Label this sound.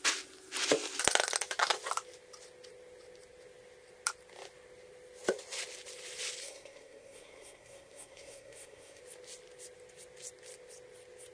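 paper towel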